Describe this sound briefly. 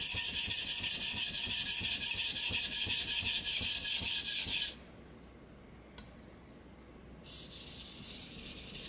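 A steel kitchen knife blade stroked back and forth on a wet whetstone, a quick, rhythmic, rasping scrape. The first run of strokes is the loudest.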